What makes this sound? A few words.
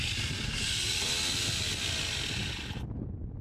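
windlass motor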